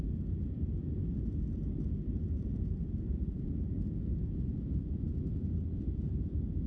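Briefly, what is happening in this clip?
Airliner cabin noise in flight: a steady low rumble of engines and airflow, with a faint high engine whine above it.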